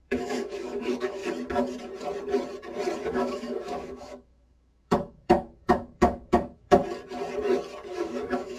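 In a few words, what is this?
scraping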